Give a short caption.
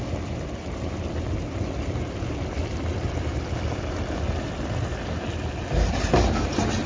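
Broth in a pot of steamed fish and vegetables simmering, a steady bubbling and sizzling.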